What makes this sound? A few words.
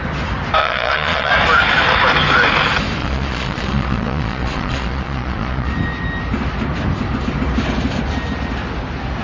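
train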